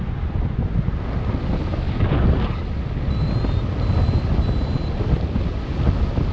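Wind rushing over the camera microphone in flight under a paraglider: an uneven low rumble that swells in gusts, strongest about two and a half seconds in.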